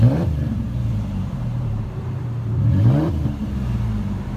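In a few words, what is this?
truck exhaust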